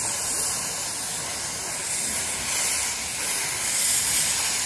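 Steady hiss of steam venting from a 15-inch gauge steam locomotive, swelling a little now and then.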